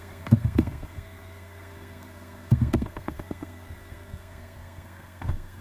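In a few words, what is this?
computer keyboard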